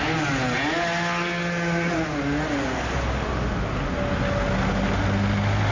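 A motor scooter rides past close by, its small engine's whine rising and then falling in pitch. A car engine runs low in the street near the end.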